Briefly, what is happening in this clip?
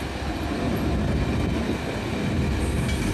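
NOHAB diesel-electric locomotive running past close by.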